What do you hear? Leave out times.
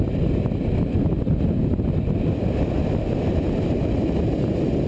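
Steady muffled rumble of wind and engine from a motorcycle cruising at road speed, with wind pressing on the microphone.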